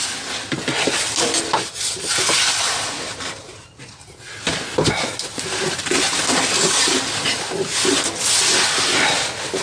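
Yufka flatbread being worked on a sac griddle: a few sharp knocks of the wooden rolling rod against the griddle and board, with rustling of the dough sheets. Pigeons coo in the background during the second half.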